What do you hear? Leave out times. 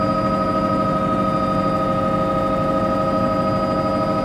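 News helicopter's engine and rotor noise heard inside the cabin: a steady running sound with several constant whining tones over a low rushing noise.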